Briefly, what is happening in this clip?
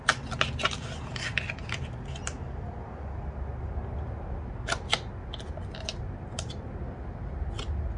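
Hands pressing, folding and smoothing an embossed cardboard envelope: rustling and rubbing of card and paper.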